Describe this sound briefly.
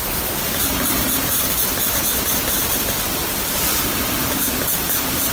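Pencil scratching on drawing paper in short, irregular sketching strokes, faint.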